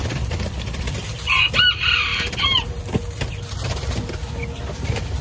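Penned quail fluttering and flapping their wings, with a burst of short, high calls about one and a half seconds in and one more a second later.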